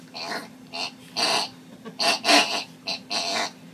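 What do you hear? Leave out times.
A squeaky pig-shaped dog toy making a rapid, irregular string of short squeaky oinks as a miniature pinscher bites and chews it.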